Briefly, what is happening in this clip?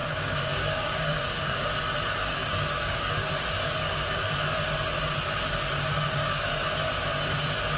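A steady, unchanging wash of noise over a low hum: a noise drone in a plunderphonic sound collage.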